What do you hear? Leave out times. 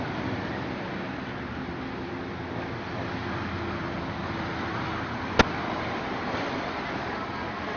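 Steady street traffic noise, a hum of passing cars.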